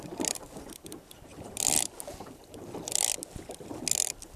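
Waves splashing against the hull of an old wooden boat on a choppy sea, in short hissing splashes every second or so, over a low rumble of wind on the microphone.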